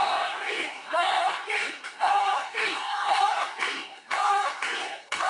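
Wrestling crowd chanting in a steady rhythm, about one loud shout a second, with high-pitched voices.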